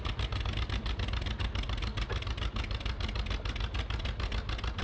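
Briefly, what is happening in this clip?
Tractor engine idling with rapid, even exhaust beats.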